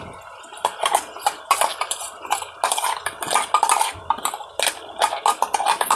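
Steel spatula scraping and clinking against a metal kadai while stirring green masala paste frying in oil: a quick, irregular run of clicks and knocks that starts about half a second in.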